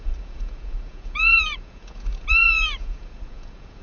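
A goshawk calls twice, two drawn-out wailing calls about a second apart, each rising and then falling in pitch.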